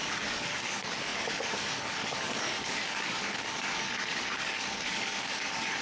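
Steady rain-like hiss of a running boiler-room heating plant, with a faint steady tone and a few light clicks.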